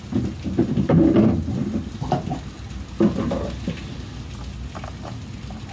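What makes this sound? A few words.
handling clatter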